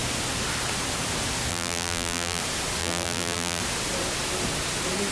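Loud, steady white noise: an even hiss across all pitches. Faint voices come through beneath it near the end.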